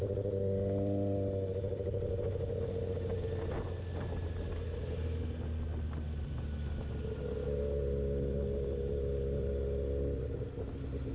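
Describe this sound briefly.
Kawasaki ZX-6R inline-four running at a steady cruise, heard from the rider's seat.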